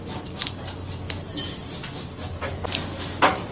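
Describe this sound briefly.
Irregular clicks and taps as raw whole prawns are handled and cleaned by hand on a plastic cutting board.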